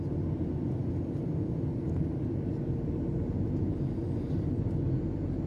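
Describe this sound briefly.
Steady low rumble of a jet airliner's engines and rushing air heard inside the cabin during descent, with a faint steady hum above it.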